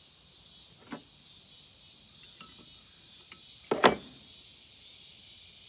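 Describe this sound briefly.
Small metal handling noises on an air-over-hydraulic pump as a part is pressed down and worked with a hand tool.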